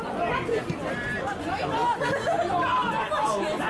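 Several people talking and calling out at once, voices overlapping in a steady chatter, with a brief thump about a second in.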